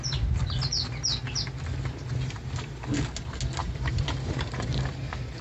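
A bird chirping: about six short, high, falling chirps in the first second and a half, followed by faint scattered clicks over a low steady hum.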